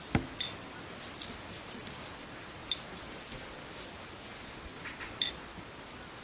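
Metal tweezers picking through tiny model-ship pulley blocks in a small metal dish: faint, irregular clicks and light metallic clinks, with a few clustered early and one clearer clink about five seconds in.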